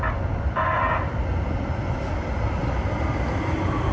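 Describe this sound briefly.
Los Angeles Metro light rail trains at a platform. A standing train hums steadily.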